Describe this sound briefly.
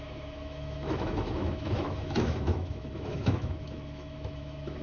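Rear-loading garbage truck running its hydraulics, a steady whine under the engine.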